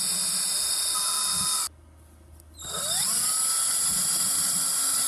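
Cordless drill with a thin bit boring small holes into a carved pine lure body. It runs steadily for about two seconds and stops, then spins up again with a rising whine and runs for about two and a half seconds more.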